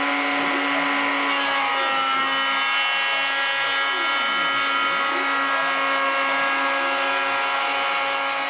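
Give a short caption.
Router on a homemade CNC machine running steadily with a high whine while cutting the outline of a wooden guitar body, with lower tones sweeping up and down in pitch as the machine moves.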